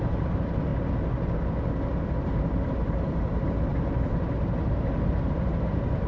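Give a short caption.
British Rail Class 08 diesel shunter's English Electric six-cylinder engine idling with a steady deep rumble and a thin high whine.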